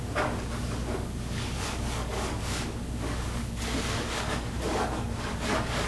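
Self-adhesive carpet squares being handled and rubbed down by hand: a run of irregular scratchy rubbing and rustling sweeps over a steady low hum.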